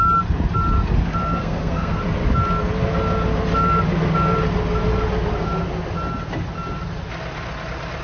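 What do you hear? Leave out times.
A heavy diesel engine running under load with a reversing alarm beeping steadily over it, likely from the D31 bulldozer backing up. The engine note swells and falls back several times.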